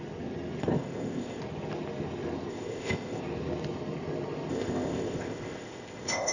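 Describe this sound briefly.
A metal spoon clinking against the inside of a ceramic mug while stirring.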